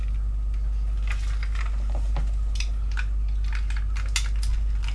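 Hard plastic toy parts clicking and knocking in the hands as an action figure is worked into the seat of a plastic Power Rangers Turbo toy car: a scatter of light, irregular clicks over a steady low hum.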